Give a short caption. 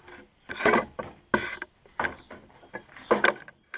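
Wooden boards clunking and knocking as they are shifted on sawhorses.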